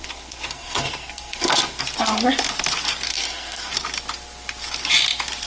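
Scattered light metal clicks and rattles of a car battery terminal clamp being loosened and worked off its post to disconnect the battery, with one sharper click a little under one and a half seconds in.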